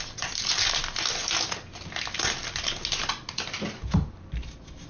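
Plastic wrapper of a Panini football card pack being torn open and crinkled by hand: a dense run of crackling for about three seconds, then scattered crinkles and a soft thump about four seconds in.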